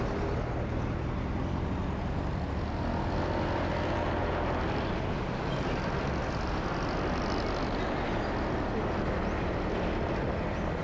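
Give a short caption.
Steady road noise of a moving vehicle: an engine running at an even pace under a constant rumble of wind and tyres, with no breaks.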